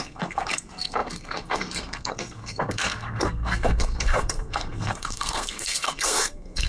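Close-miked mouth sounds of a person eating black bean sauce noodles: wet chewing, lip smacks and quick clicks throughout, with a longer burst of sound just after six seconds as he bites into a block of canned ham.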